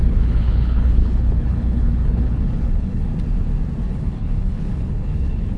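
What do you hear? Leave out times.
Car driving on suburban streets: a steady low rumble of engine and tyre road noise, with a couple of brief louder moments.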